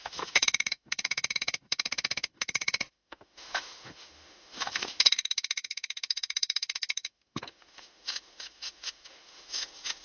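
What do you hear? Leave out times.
Metal spoon clinking and scraping as iron powder is packed into a steel container full of cut cable ends.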